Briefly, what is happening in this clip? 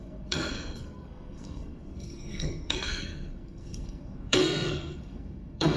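Metal fork and spoon clinking and scraping against a ceramic plate while tossing noodles. There are about five sharp clinks.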